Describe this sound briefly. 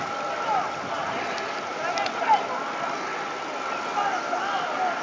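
Distant, indistinct voices calling out across the water, over a steady faint whine.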